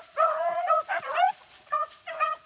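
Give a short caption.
Beagles baying in rapid, repeated yelps as they run the track of a freshly jumped rabbit.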